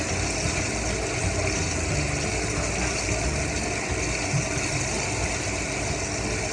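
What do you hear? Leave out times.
Battered chicken feet deep-frying in a pan of oil: a steady sizzle and bubbling.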